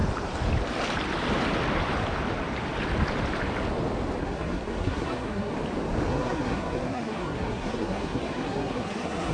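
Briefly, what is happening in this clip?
Small waves washing in over shallow rocks and seaweed.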